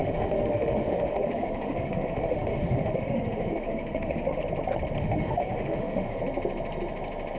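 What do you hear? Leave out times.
Steady crackling underwater noise picked up by a camera in a waterproof housing.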